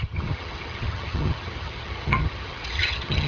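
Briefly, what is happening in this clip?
Socket ratchet clicking in short back-and-forth strokes, with dull knocks, as it turns a Big-Sert insert tool forming new threads in an engine's spark-plug hole.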